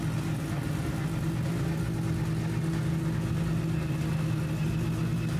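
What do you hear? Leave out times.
Modified race-car engine running at a steady idle, loud and even, with no revving.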